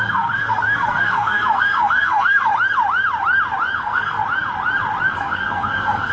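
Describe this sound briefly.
British police van's siren sounding a rapid yelp.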